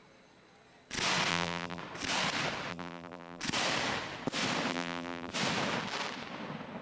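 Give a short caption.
Aerial fireworks shells fired from mortar racks.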